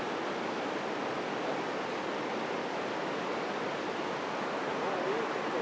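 Steady rush of river water pouring over smooth rock slabs in a small waterfall and rapids, an even, unbroken hiss of flowing water.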